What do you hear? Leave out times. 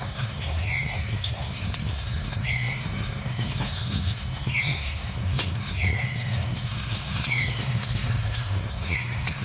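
Steady high-pitched drone of crickets or cicadas.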